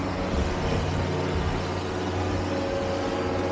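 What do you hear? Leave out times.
Steady low engine hum under a broad, even hiss.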